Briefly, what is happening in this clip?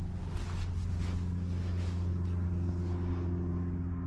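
A steady low mechanical drone like an engine running, holding one pitch throughout.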